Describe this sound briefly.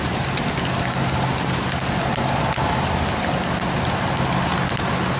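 Wood campfire burning: a steady low sound of flames with scattered sharp crackles and pops from the logs.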